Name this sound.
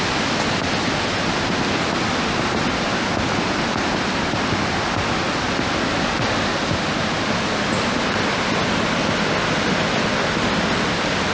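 river rapids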